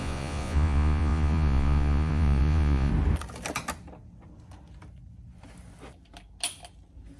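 A loud low rumble that cuts off suddenly about three seconds in; then, much quieter, a hotel room door's key-card lock being worked: a few small clicks, and one sharp click of the lock near the end.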